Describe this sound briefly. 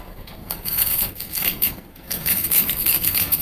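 A spoon scraping the seed and white inner membrane out of a halved chow chow (chayote), in several runs of quick, crisp strokes with short pauses between.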